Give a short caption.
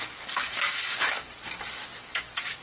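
Photocopied paper instruction sheets rustling and crinkling as they are unfolded and laid flat.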